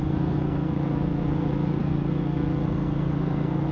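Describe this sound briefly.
1983 Honda CX650's V-twin engine and transmission running on the road, with a steady transmission whine over the engine note.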